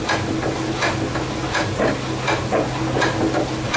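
Sewing machine stitching slowly, each needle stroke a sharp click about every three-quarters of a second over a steady motor hum, as it runs its back-and-forth locking stitch.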